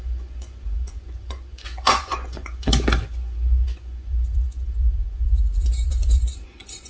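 Handling noises while makeup is applied with a beauty sponge: scattered small clicks with a sharp one about two seconds in, over a low rumble, then a soft scratchy rustle near the end as the sponge is dabbed on the face.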